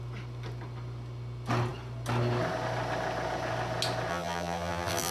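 Milling machine spindle motor switched on about one and a half seconds in, then running steadily with a hum and hiss at 1200 RPM. Two sharp clicks come later.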